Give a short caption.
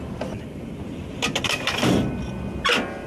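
Scattered sharp clanks and knocks of a rocket being slid and seated into an AH-64 Apache helicopter's 19-tube rocket pod.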